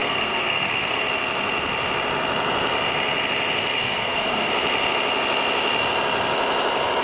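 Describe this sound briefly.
Radio-controlled model truck running, with a steady high motor whine whose pitch shifts slightly a few times.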